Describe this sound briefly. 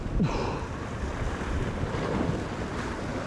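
Sea surf washing against a rocky shore, swelling and easing, with wind buffeting the microphone.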